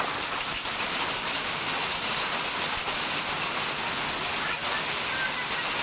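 Heavy rain falling on a road: a steady, even hiss.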